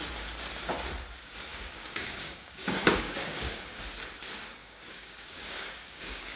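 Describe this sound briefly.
Grappling on foam mats: bodies and heavy cotton gis shifting and rubbing, with scattered thumps of limbs and bodies on the mat.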